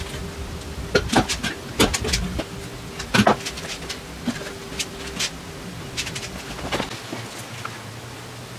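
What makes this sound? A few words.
clamp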